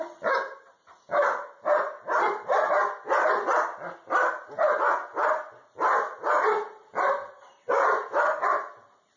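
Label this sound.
dog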